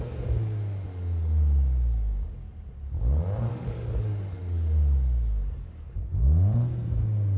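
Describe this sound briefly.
Skoda Superb 4x4 engine revved through an NBDE stainless-steel cat-back exhaust with its electric valves open.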